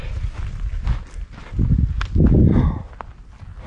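Footsteps of a hiker walking over dry grass and stones, irregular scuffs and crunches with a louder stretch about two seconds in.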